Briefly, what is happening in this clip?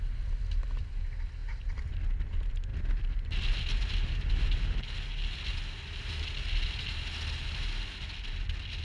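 Motorcycle running along at road speed, with wind buffeting the on-board camera's microphone.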